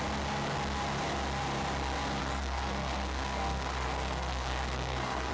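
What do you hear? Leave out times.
Car engine running on a chassis dyno, heard from inside the cabin. The sound is steady, very loud and distorted.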